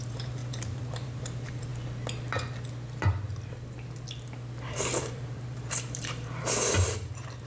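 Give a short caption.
Slurping noodles from spicy soup and chewing, with small clicks of chopsticks against a steel pot.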